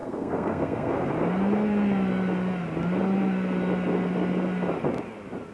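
Two-stroke chainsaw revving up about a second in and running at a steady high speed as it cuts into an oak trunk, with a brief dip in pitch midway, then cutting off about five seconds in. Wind buffets the microphone.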